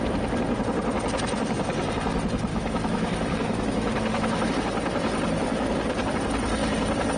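Firefighting helicopter with a two-bladed main rotor hovering in place, its rotor chopping steadily over a thin high turbine whine.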